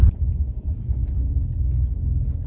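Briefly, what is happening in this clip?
Low rumble of a Toyota vehicle driving over desert dirt, heard from inside the cab.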